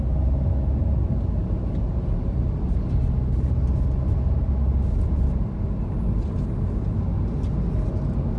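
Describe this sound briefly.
Car driving on a city street.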